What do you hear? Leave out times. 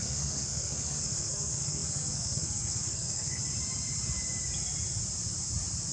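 Steady high-pitched insect drone over a low rumble.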